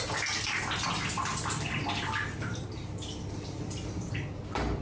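Water splashing and dripping in a tiled shower, in many short sharp splashes that die down after about three seconds, then a brief thump near the end.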